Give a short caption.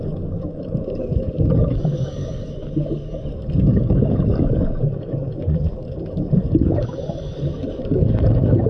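Scuba diver breathing underwater through a regulator.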